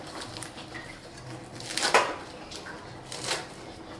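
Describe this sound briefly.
Cleaver chopping through a bundle of leafy greens onto a wooden cutting board.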